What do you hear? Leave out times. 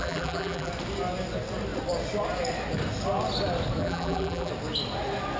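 Rink ambience of a hockey game in a large echoing hall: distant players' voices and scattered clacks of sticks and puck.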